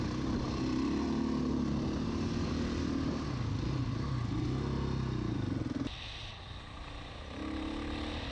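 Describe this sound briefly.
KTM dirt bike engine revving hard as it rides through soft sand, the pitch climbing and falling again and again with the throttle.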